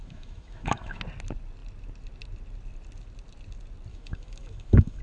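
Underwater sound picked up by a submerged camera: a low rumble of moving water with scattered small clicks and crackles, and two dull thumps, one about half a second in and a stronger one near the end.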